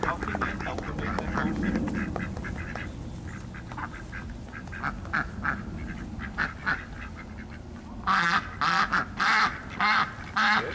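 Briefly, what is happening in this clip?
A flock of Indian Runner ducks quacking on and off.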